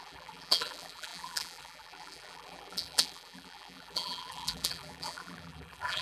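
Metal wire-mesh skimmer and slotted spatula clinking and scraping against the kadhai as fried pakoras are lifted out of the oil: scattered light clicks, about a dozen, the sharpest a little past two and a half seconds in.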